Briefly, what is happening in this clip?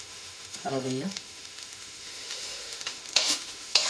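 Wooden spatula scraping and stirring rice in a black wok over a faint, steady sizzle of frying.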